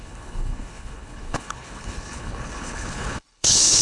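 Low microphone handling rumble with a few sharp clicks. After a brief dropout near the end, a loud, steady, shrill drone starts abruptly: a swarm of locusts (cicadas) in the trees.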